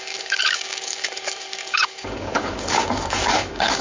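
Plastic blister packaging and its cardboard backing crinkling and tearing as hands pull it open, in short crackly bursts that get louder about two seconds in.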